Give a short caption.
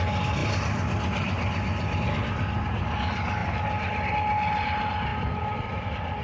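Union Pacific loaded coal train rolling away, its rear distributed-power diesel locomotive and the cars' wheels rumbling and clattering on the rails and fading steadily. Thin steady high tones run under the rumble.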